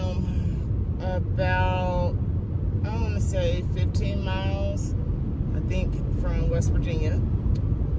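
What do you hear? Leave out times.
A woman talking over steady road and engine noise inside a moving car's cabin.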